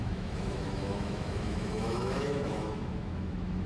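City street ambience under a stone arcade: a steady low hum of traffic engines, with passers-by's voices rising briefly about two seconds in.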